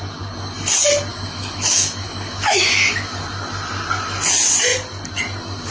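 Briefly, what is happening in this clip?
A boy sobbing: about five sharp, wet sniffs and catching breaths.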